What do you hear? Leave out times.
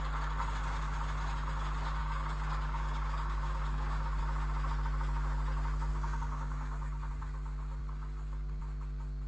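Model train locomotive running on its track.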